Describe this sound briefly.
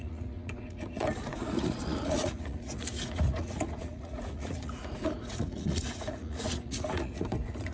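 Scattered clicks and light scrapes from multimeter test probes and wiring being handled at a golf cart's forward/reverse switch terminals.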